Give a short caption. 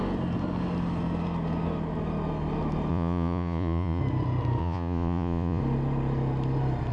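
Honda FourTrax ATV engine running as it is ridden along a trail, its revs rising and falling with the throttle.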